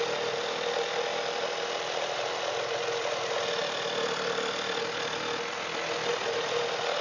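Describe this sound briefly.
Makita DJR187 18V brushless reciprocating saw running steadily at speed, its blade sawing through a thick timber beam, with a steady motor note under the rasp of the blade in the wood.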